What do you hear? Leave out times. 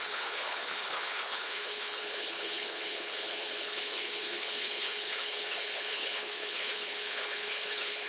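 Bader 3 belt grinder running, its slack belt section grinding the edge of a large steel Bowie knife in steady sharpening passes: a constant abrasive hiss over a steady motor hum. A coarse 220-grit belt is on the grinder.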